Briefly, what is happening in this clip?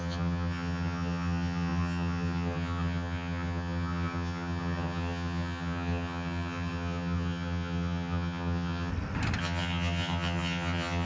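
Steady low machinery hum from the street fair's rides.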